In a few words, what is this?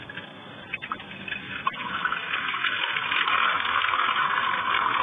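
liquid pouring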